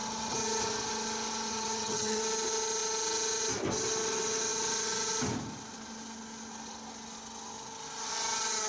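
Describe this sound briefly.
Interlocking clay brick press machine running: a steady mechanical whine made of several tones over a hiss.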